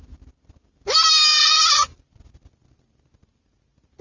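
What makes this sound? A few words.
goat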